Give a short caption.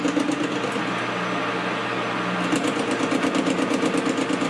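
Metal lathe turning a gear on a mandrel while a hand-fed cutting tool takes a cut, throwing off chips.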